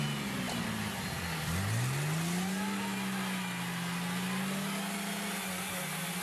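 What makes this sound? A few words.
vehicle engine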